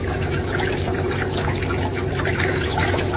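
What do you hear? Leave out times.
Steady background hiss with a low hum, level throughout, with a few faint small ticks.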